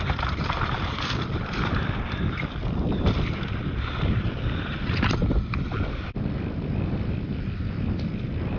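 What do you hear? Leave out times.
Downhill mountain bike running fast over a dry dirt trail: wind rushing over the camera microphone, tyres on loose dirt, and frequent short knocks and rattles from the bike over rough ground.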